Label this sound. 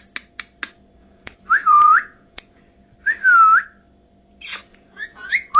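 parakeet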